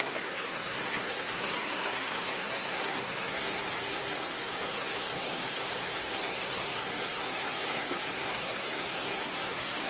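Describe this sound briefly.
Shallow, rocky mountain stream running and splashing over stones, a steady rushing of water.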